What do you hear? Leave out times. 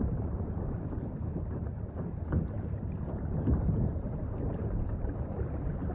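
Choppy lake water lapping and sloshing against the hull of a small Pelican Bass Raider 10e fishing boat under way, with wind noise on the microphone. The sound is a steady, even wash with small irregular splashes.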